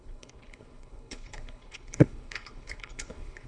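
Typing on a computer keyboard: quick, irregular keystrokes, with one louder keystroke a little past halfway.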